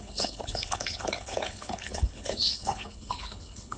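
A dog licking and chewing the last crumbs off a ceramic plate: irregular wet mouth clicks and smacks, with a dull knock about two seconds in.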